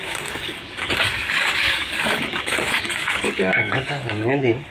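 Fresh banana leaves being handled and cut with a curved knife on a concrete floor: rustling with short scrapes and ticks. A voice is heard briefly about three and a half seconds in.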